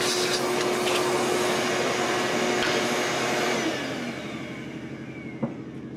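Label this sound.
drill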